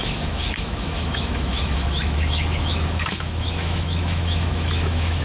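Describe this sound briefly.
Steady low wind rumble on the microphone.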